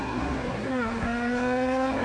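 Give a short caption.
Royal Enfield Continental GT 650's 648 cc parallel-twin engine through a Diablo full exhaust, ridden away and accelerated through the gears.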